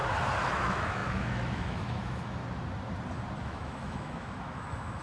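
A radio-controlled scale rock crawler's electric motor and gears running at low speed, over a steady low hum.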